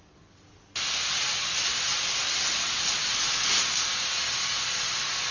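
Protective plastic film being peeled off a window frame: a continuous crackling, hissing rip that starts suddenly about half a second in and keeps on steadily.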